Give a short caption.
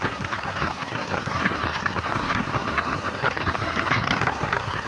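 Passenger train running through a station's track yard: steady rumble and hiss of wheels on rails with dense rapid clatter, heard at a carriage window.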